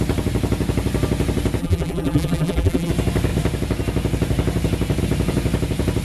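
A fishing boat's engine running steadily, with a rapid, even chugging.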